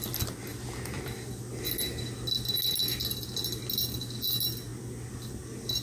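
A small metal bell on a string-and-pom-pom cat toy jingling in irregular bursts as a kitten bats and bites at it.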